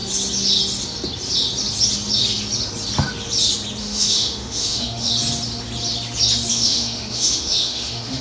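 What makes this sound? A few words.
chirping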